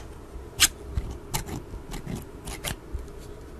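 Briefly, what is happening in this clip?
Scissors snipped open and shut again and again right up against a microphone.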